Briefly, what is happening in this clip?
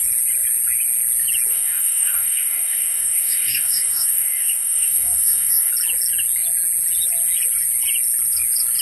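Small birds chirping and calling over and over, short notes scattered throughout, over a steady high-pitched hiss.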